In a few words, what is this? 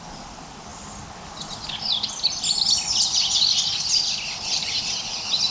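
bird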